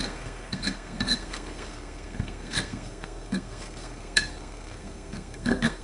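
Metal tenon cork scraper scraping old cork off a clarinet tenon, stripping it for a new cork: a dozen or so short, faint scrapes at an uneven pace.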